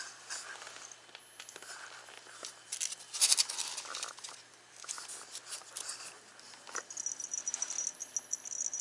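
A cat biting and pawing at a piece of styrofoam on concrete: uneven scratchy rustles and clicks, loudest about three seconds in. A high steady tone sounds for about two seconds near the end.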